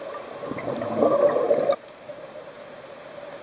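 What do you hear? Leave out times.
Underwater sound of a scuba diver breathing through a regulator: recurring hissing breaths and gurgling bursts of exhaled bubbles over a steady low hum.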